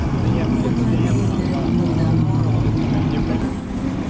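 Engines of vintage cars running at low speed as they move slowly past, a steady low drone, with people talking in the background.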